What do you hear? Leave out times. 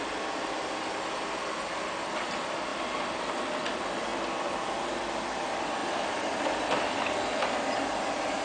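LL-306 robot vacuum cleaner running.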